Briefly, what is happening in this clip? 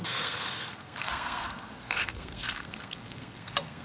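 Close-miked eating of bibimbap topped with fried egg.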